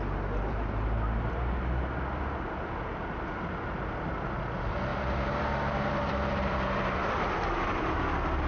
Berlin: Vermessungspunkt Maybachufer / Bürknerstraße - Klangvermessung Kreuzkölln ::: 27.11.2010 ::: 13:11
Berlin, Germany